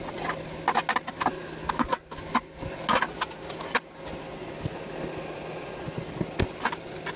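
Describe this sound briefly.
Irregular light metallic clinks and taps from steel and hand tools being handled: pliers, copper wire and a steel barrel hinge against a thin square steel tube.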